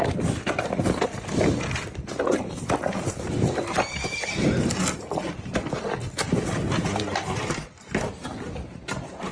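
Holstein steer eating close up from a tray of watermelon and shredded-wheat biscuits: wet crunching and chewing, an irregular run of crunches and clicks.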